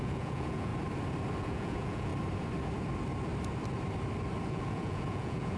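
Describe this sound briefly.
Jet airliner cabin noise on the approach to land: a steady, loud roar of engines and rushing air with a thin, even whine over it.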